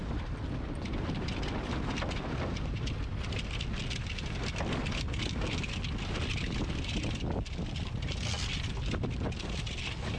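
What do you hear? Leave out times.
Wind buffeting the microphone aboard a small sailboat under sail.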